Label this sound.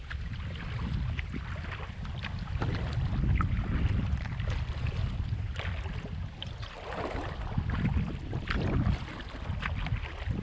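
kayak paddle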